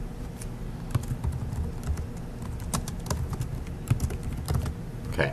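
Typing on a computer keyboard: an irregular run of soft key clicks as a short label is typed.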